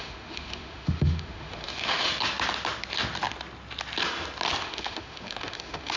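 Cardboard box and plastic wrap being handled and pulled open: rustling and crinkling with sharp crackles, and a dull thump about a second in.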